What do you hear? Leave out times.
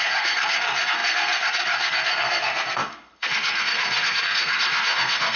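Japanese dozuki pull saw cutting plywood by hand in rapid, even strokes.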